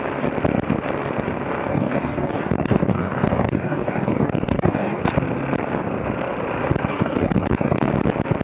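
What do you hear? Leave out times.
Off-road motorcycle engine running under way, heard on board, as a dense, steady crackling noise.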